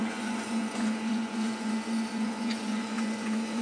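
Zymark RapidTrace SPE workstation modules running their rack scan: a steady motor hum that pulses evenly, about three to four times a second.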